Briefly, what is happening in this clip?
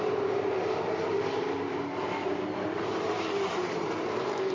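A field of late model stock cars racing around a short oval, their V8 engines running at racing speed. Several engine notes overlap, each sweeping down and back up in pitch again and again as the cars circle the track.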